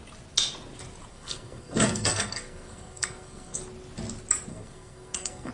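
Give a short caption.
Snow crab shell snapping and crackling as it is picked apart by hand, heard close up as a dozen or so short, irregular clicks.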